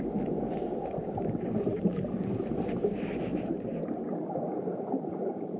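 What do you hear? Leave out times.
Steady, muffled rumbling noise picked up by a helmet-mounted camera's microphone.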